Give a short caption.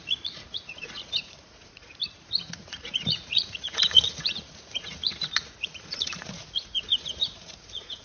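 Easter Egger and Buckeye chicks peeping without a break, many short high cheeps overlapping, with a few faint taps of beaks pecking at a plastic food tub.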